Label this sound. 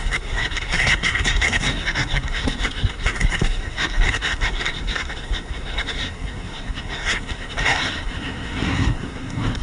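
breathing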